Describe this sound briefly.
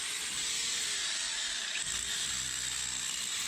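Handheld corded power tool running almost without a break as it is worked into the stone and rubble of a house foundation, its low pitch dipping and recovering under load.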